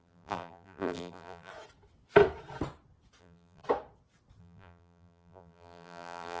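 Knocks and clatters of a steel square, compass and MDF discs handled on a wooden workbench, the loudest about two seconds in. From about five and a half seconds in, a steady scratchy rubbing as a compass pencil scribes a circle on an MDF disc.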